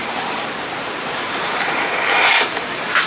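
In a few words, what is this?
paint card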